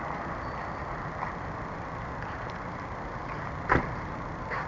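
Steady running noise of a vehicle moving along a road, with one sharp knock about four seconds in and a couple of fainter clicks.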